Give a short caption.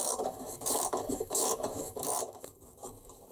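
Ratchet spanner clicking in quick repeated strokes with a rasping scrape, undoing the bolts that hold the rear panel of a Truma Combi boiler's casing.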